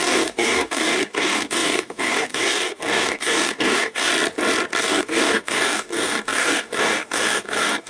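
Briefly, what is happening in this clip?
Homemade pocket chainsaw, a bare saw chain pulled back and forth by cord handles, rasping through a log of firewood in quick, steady strokes.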